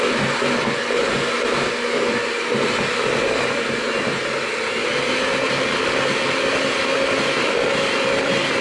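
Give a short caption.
Electric hand mixer running steadily, its beaters whisking a thick batter of eggs, sugar, oil and cornstarch in a plastic bowl.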